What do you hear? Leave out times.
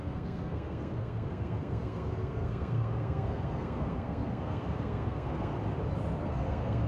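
MTR Island Line M-Train electric multiple unit pulling out of an underground station platform.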